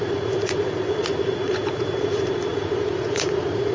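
A few small sharp clicks from handling a plastic hair curler and rubber hair tie in a toy pony's hair, three in all, the loudest near the end, over a steady low hum.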